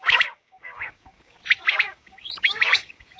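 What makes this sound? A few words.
quail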